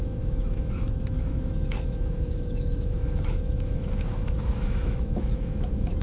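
Bixpy electric kayak motor running at its lowest speed setting, a steady even whine, over a heavy low rumble, with a few light clicks scattered through.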